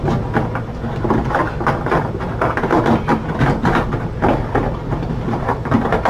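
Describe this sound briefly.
Irregular light clicks, taps and rustles of plastic game miniatures and packaging being handled and pressed into their box tray.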